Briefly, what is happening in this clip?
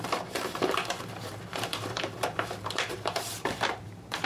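Stiff paper crinkling and rustling with irregular sharp crackles as a bag made of sewn magazine pages is opened out and handled.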